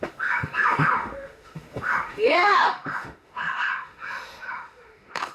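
A dog barking and yapping in short repeated bursts, with one long whine that rises and falls about two and a half seconds in. A couple of sharp knocks come near the end.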